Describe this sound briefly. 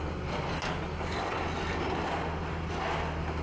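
Excavator's diesel engine running steadily under several crunching cracks and clatters of breaking concrete and masonry as its demolition jaw works the building.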